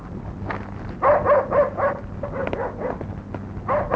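Dog barking in quick runs of short barks, starting about a second in and again near the end, over a steady low hum.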